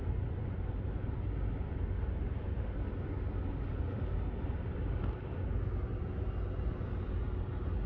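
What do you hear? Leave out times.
Steady road noise inside a car cruising on a highway: a deep, even drone of tyres and engine.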